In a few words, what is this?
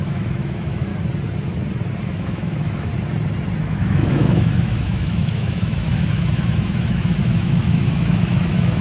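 vehicle engine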